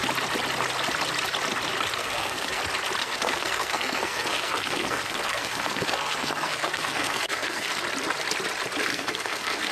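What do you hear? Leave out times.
Shallow, rocky stream flowing over and around stones, giving a steady, even sound of running water.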